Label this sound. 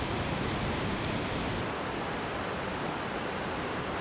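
waterfall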